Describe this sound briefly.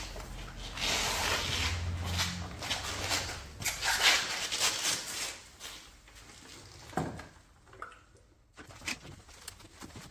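A microfibre cloth rubbing and wiping over car paint in irregular strokes.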